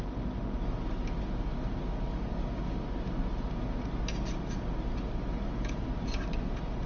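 A few small metal clicks from a spread C-clip being worked off a euro cylinder lock with a spreader tool, about four and a half and six and a half seconds in, over a steady background hum.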